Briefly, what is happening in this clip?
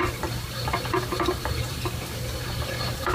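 Hamsters scrambling over a clear plastic exercise wheel.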